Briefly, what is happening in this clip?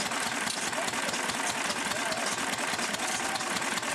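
Hit-and-miss stationary gas engine running steadily, driving a water pump, with water gushing and splashing continuously into a galvanized stock tank.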